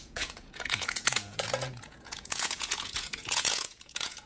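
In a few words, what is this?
plastic wrap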